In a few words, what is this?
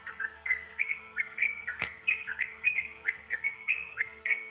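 bulbul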